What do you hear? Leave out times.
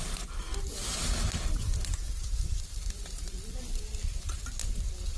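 Chicken pieces sizzling over hot charcoal on a small portable grill, with scattered sharp crackles and pops.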